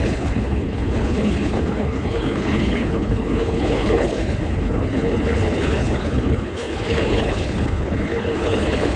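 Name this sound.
freight train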